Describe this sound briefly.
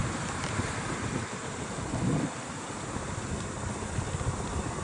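Road vehicle engine running, with wind buffeting the microphone.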